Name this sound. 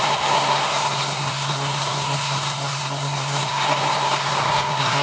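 belt sander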